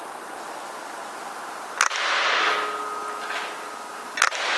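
Two sharp shots from a PCP air rifle, about two and a half seconds apart, each followed by about a second of hiss.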